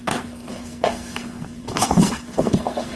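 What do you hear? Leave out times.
Small hands rummaging through a fabric caddy on a changing-table shelf.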